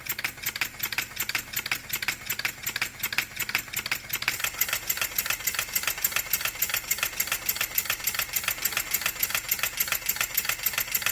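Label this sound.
model steam engine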